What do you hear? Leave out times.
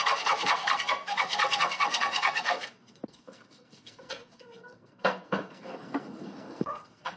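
Hand frame saw cutting across a pine beam in quick, steady back-and-forth strokes.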